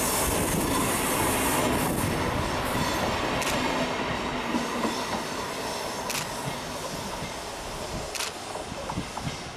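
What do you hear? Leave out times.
Red electric multiple-unit local train passing close and pulling away, its wheels rumbling and rattling on the rails.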